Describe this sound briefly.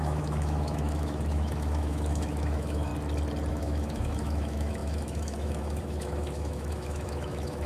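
Water trickling steadily.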